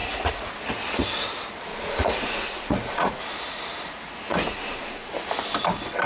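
Arbor press pushing a keyway broach through the bore of a lathe back gear: a string of sharp metallic clicks and knocks, with a quicker run of clicks near the end as the press works.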